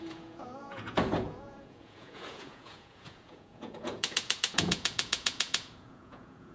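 A heavy clay pot set down on a gas hob's iron grate with a knock about half a second in, then the burner's igniter clicking rapidly, about fifteen clicks in a second and a half, until the gas lights.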